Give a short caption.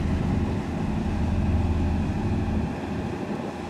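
Steady drone of a river motor ship's diesel engines under way, a hum of several steady tones over a constant noise, with an uneven low rumble.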